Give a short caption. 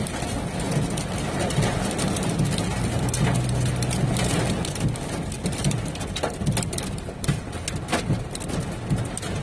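Heavy rain pounding on a vehicle's roof and windshield, heard from inside the cab, over the low hum of its engine.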